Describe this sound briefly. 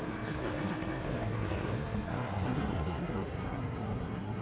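Wind buffeting the microphone: a steady, rushing noise that rumbles heavily in the low end.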